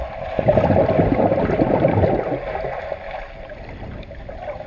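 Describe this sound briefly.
Muffled underwater water noise heard through a submerged action-camera housing.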